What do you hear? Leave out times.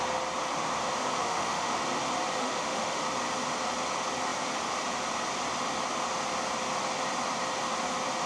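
Shopsmith multipurpose tool running as a lathe, its motor and spindle making a steady whine.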